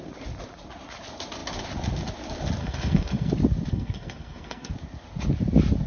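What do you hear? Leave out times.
A flock of young high-flyer pigeons cooing in their loft, with a few sharp clattering sounds.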